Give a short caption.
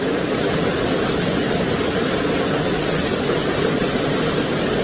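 White water rushing over a small river weir and rock cascade: a steady, loud rush.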